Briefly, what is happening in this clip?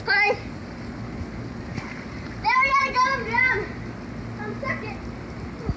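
Steady hiss of water spraying from a water slide's sprinkler arch.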